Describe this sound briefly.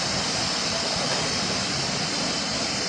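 Storm runoff rushing down a hillside in cascades and over a road: a steady rushing of water.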